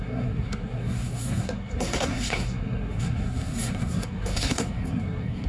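Oracle cards being handled and swapped one after another: a few soft, scattered taps and slides of card stock over a steady low hum.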